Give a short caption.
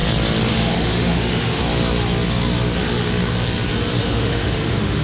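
A tuned 116cc underbone drag motorcycle's engine running steadily, a buzzing engine note with no revving or break.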